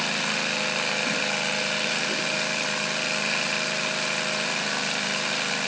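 3D-printed three-cylinder radial compressed-air engine running steadily at high speed, around 1530 rpm, a fast even buzz of exhaust puffs over a constant air hiss.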